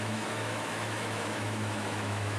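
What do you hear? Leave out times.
Class 142 Pacer diesel railcar idling, its underfloor diesel engine giving a steady low drone.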